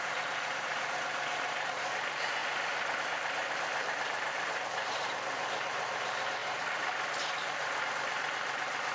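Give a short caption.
John Deere compact tractor's diesel engine running steadily while its front loader lifts and rolls a heavy hickory log.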